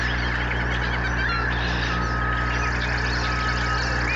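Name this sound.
bird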